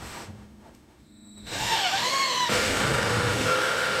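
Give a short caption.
A few light knocks.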